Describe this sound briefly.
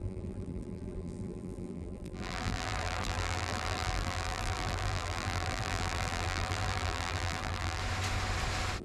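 Pickup truck with a camper driving on a snowy mountain road: steady engine and road noise.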